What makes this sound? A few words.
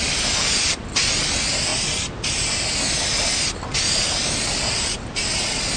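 spray can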